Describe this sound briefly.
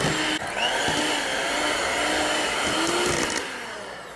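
Black+Decker electric hand mixer running, its beaters churning a thick cake-mix, egg and melted-butter batter in an enamel bowl, with a few clacks of the beaters against the bowl.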